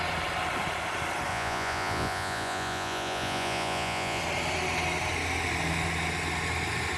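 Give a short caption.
Diesel engines of a farm tractor and a Kubota rice combine harvester idling.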